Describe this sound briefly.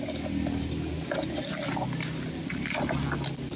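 Irregular crunching, scraping and clicks of a plastic toy truck on dry dirt and pebbles, over a low steady hum.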